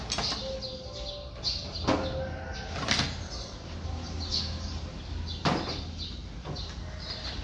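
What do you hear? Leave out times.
Packaging and kitchen utensils being handled.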